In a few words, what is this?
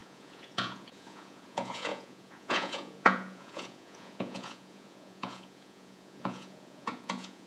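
ladle stirring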